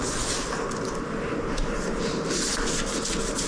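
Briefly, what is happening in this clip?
A rag rubbing and wiping across the glass panels of a stained-glass light shade in short, uneven scrubbing strokes, cleaning off built-up grime.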